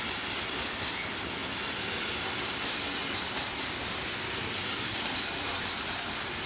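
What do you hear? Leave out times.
Intermodal freight wagons loaded with tank containers and swap bodies rolling past close by: a steady, loud rumble of steel wheels on rail, with faint repeated clicks of the wheels over the rail joints.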